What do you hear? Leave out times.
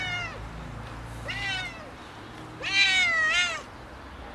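Ginger-and-white stray cat meowing to be fed.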